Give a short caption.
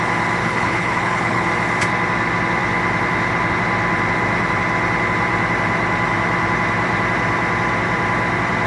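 Truck's diesel engine running steadily, powering the Fassi crane's hydraulics as the telescopic boom extends.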